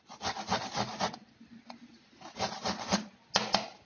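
Whole amla (Indian gooseberry) rubbed back and forth on a small metal hand grater over a steel plate: rasping grating strokes in three bursts, the last short and sharp.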